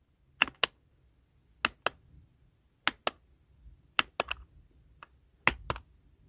Sound effects > Objects / House appliances
CLOCKMech-Samsung Galaxy Smartphone, CU Plastic Alarm Clock, Button, Clicking Nicholas Judy TDC
A plastic alarm clock button clicking.
alarm, alarm-clock, button, click, clock, Phone-recording, plastic